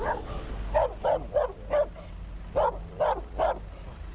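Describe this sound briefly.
A tan short-haired dog barking repeatedly at close range, about ten short barks in clusters of two or three with pauses between, over a steady low rumble.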